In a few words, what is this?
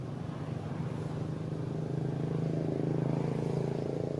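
vehicle engine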